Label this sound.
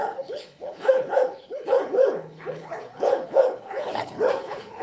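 dog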